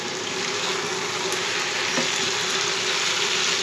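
Sliced potatoes and onions frying in oil in a pan, a steady sizzle, with one light knock about halfway through.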